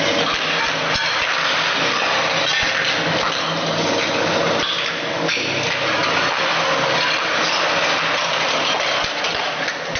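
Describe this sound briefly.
Ceramic floor tiles cracking, and their shards clinking and scraping, as the blade of a tracked ride-on floor stripper shears them off the floor: a continuous stream of brittle clinks and snaps.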